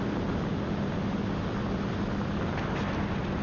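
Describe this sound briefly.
Jet ski engine and jet pump running at steady cruising speed, a constant drone under a loud rush of wind and water.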